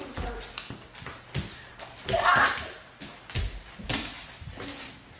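Two excited dogs jumping up on people, their paws knocking and scrabbling on a wooden floor, with scattered thuds and knocks. Indistinct excited voices run under it, with one louder cry about two seconds in.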